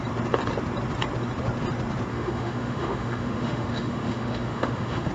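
A person chewing food with the mouth closed: faint, irregular crunching ticks over a steady low hum.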